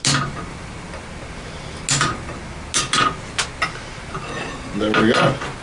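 Hand hammer striking a slot punch on red-hot mild steel over an anvil, punching out the slug: separate sharp metallic blows at uneven intervals, some with a brief ring, and a louder pair of knocks near the end.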